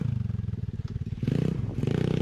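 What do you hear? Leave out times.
Small kids' quad bike engine running under steady throttle as it ploughs through a muddy water-filled bog hole on oversized 25-inch tyres.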